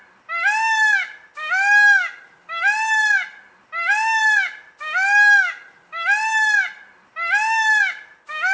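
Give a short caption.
Peacock (Indian peafowl) calling over and over.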